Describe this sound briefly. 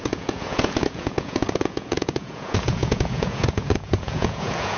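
Aerial fireworks: a dense, rapid series of sharp cracks from crackling shells.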